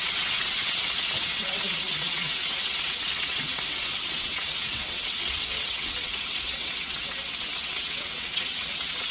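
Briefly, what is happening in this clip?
Cheese-stuffed beef burgers frying in a skillet, sizzling steadily in their own juices with no oil or butter.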